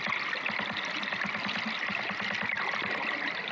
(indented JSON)
{
  "title": "Trnovo Ob Soci - Underwater River Sounds (Strange Unexpected Kicks)",
  "date": "2020-07-05 15:29:00",
  "description": "Doing some underwater sound recordings and unexpected heard some strange kicks, when previewing the sounds underwater. Nice underwater sounds were recorded with kicks. No idea what it was kicking to the stones or wooden poles underwater.\nTASCAM DR100-MKIII\nAQ H2a XLR Hydrophone\nIt was a hot sunny day in the summer, but close to the river the temperature changed on my skin because of the river temperature. Nice emerald Soca river!",
  "latitude": "46.26",
  "longitude": "13.59",
  "altitude": "220",
  "timezone": "Europe/Ljubljana"
}